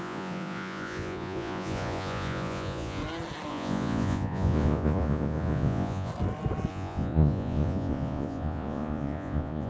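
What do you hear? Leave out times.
Drift car's engine revving hard, its pitch climbing and dropping again and again as the car is thrown sideways, with the tyres squealing through the slides.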